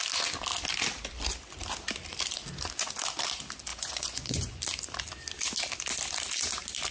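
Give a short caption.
Shiny foil wrappers of Nestlé Munch wafer bars being cut and peeled open by hand.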